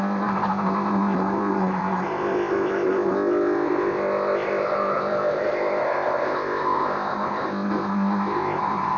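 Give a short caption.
Race truck's engine heard from inside its own cab under racing load.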